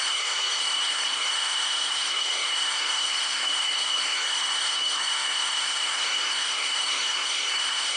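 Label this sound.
power drill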